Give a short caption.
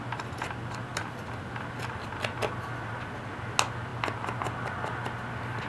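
Light, irregular taps and rustles of a small ink pad being dabbed along the edges of a paper sticker, over a steady low hum.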